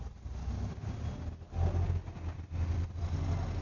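A vehicle engine running, a low steady rumble that swells louder about two seconds in.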